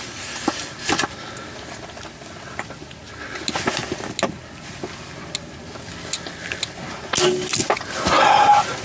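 A bow shot: one sharp, loud snap of the string releasing about seven seconds in, followed quickly by a couple of smaller clicks. Faint handling clicks come before it, and a short stretch of handling noise follows.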